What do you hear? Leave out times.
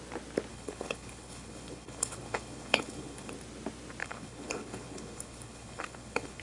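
A person chewing a bite of Hakata Torimon, a soft baked manju with a white bean-paste filling, with many small, irregular wet mouth clicks.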